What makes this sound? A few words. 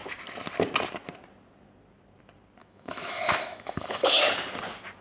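sneeze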